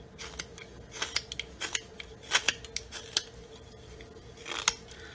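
Flexcut detail knife slicing small chips from a soft basswood block by hand: a string of short, crisp, irregularly spaced cutting snicks.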